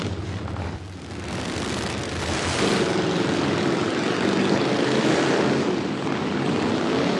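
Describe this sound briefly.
A pack of chopper motorcycles riding by, their engines running loud and continuous.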